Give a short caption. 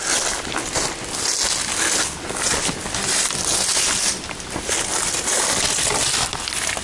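Dry leaf litter and forest debris rustling and crunching in irregular bursts under hands, with handling noise and scraping as a granite rock is moved by hand.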